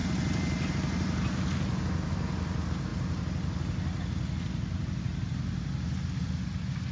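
Steady low rumble of a 2022 Ford Maverick FX4 pickup driving, its 2.0-litre turbocharged four-cylinder running at an even pace with no revving.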